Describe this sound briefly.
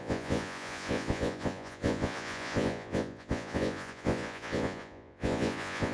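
A barrage of aerial fireworks firing in rapid succession: a dense run of bangs and crackling bursts.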